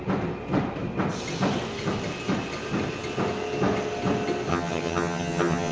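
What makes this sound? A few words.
spray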